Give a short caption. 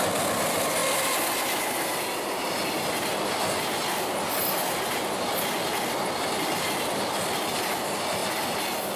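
JR Freight EF210 electric locomotives hauling container freight trains past at speed over steel bridges: the traction motors' steady whine over the rumble and clickety-clack of wagon wheels on the rails.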